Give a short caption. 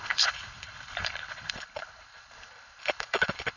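Mountain bike clattering over rock: sharp knocks and rattles as the wheels hit the ledges.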